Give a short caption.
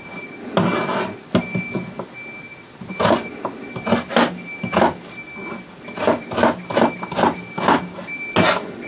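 Kitchen knife dicing raw potato on a plastic chopping board.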